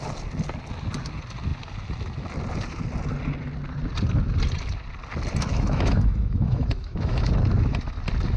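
Mountain bike riding down a dirt trail: tyres crunching over gravel and loose rock, and the bike rattling with sharp knocks as it hits stones, over wind rumble on the microphone. It grows louder and rougher about halfway through as the trail turns rocky.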